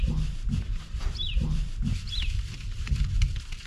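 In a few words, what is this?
bird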